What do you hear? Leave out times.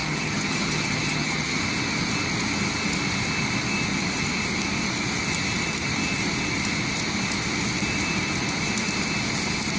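A steady mechanical drone runs throughout.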